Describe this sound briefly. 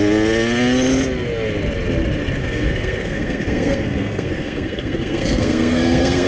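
Small dirt bike's engine running at low revs.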